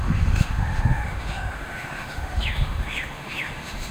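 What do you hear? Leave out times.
Birds calling in the open.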